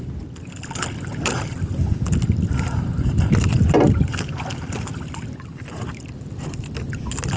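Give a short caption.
Small boat drifting on the water: water sloshing and lapping against the hull in uneven swells, with scattered knocks.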